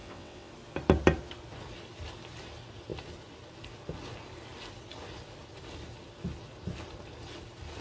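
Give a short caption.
Wooden spatula stirring and scraping food in a frying pan.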